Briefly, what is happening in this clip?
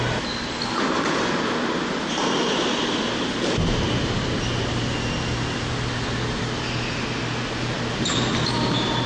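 Tennis rally on an indoor hard court.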